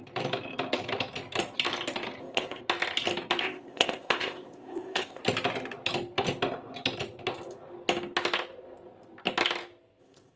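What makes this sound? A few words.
marble run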